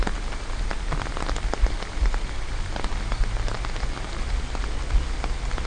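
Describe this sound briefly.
Outdoor ambience: wind rumbling on the microphone.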